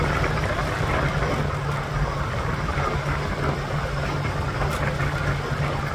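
Scooter riding steadily along a road: a constant low hum from the drive, with wind rushing over the microphone.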